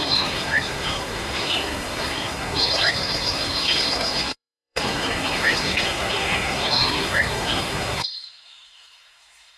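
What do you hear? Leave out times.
Birds chirping and calling over a steady outdoor hiss, in several short segments with abrupt cuts between them.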